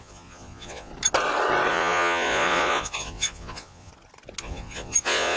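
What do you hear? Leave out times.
Work at a milling machine while spot-drilling holes deeper for a tap's lead-in: scattered light metallic clicks and clinks, with three stretches of steady machine noise.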